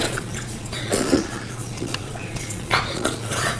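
A boy lapping water from a glass bowl with his tongue like a dog: quiet, irregular slurps and small splashes.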